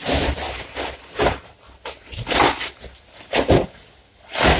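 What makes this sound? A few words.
clothing rustle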